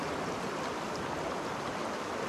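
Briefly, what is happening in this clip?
River rapids rushing steadily over rocks, a continuous even roar of fast water.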